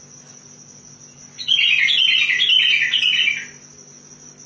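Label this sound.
bulbul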